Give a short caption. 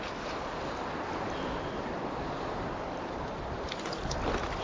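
Surf water washing and sloshing around a wading angler.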